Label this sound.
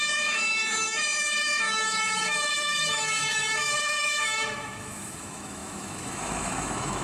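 fire truck siren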